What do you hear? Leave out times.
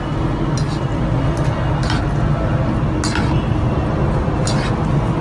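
Metal fork and spoon clinking and scraping against a bowl as instant noodles are tossed, in scattered irregular clicks.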